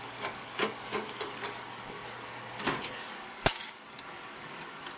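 Light scattered clicks and knocks of a screwdriver working at a computer case's side panel, with one sharp click about two-thirds of the way through.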